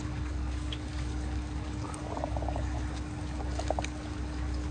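Water trickling and splashing steadily down inside a Tower Garden's vertical grow column, over a steady faint hum, with a few light clicks from kale leaves being cut and handled.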